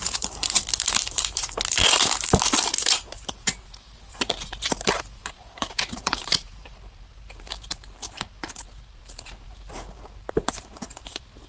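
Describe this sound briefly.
Paper and plastic packaging crinkling and rustling as photocards and a folded photo sheet are handled, in irregular bursts.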